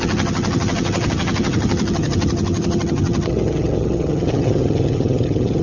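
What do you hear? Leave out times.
Motorcycle engine running steadily at speed with wind rush, its note shifting in pitch a few times as the throttle and gears change.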